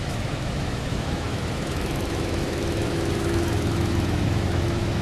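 Steady roar of the Horseshoe Falls at Niagara. From about two seconds in, an engine hum with a low drone and a steady mid-pitched tone sits over it, then fades shortly before the end.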